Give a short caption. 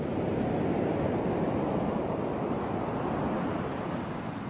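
Ocean surf.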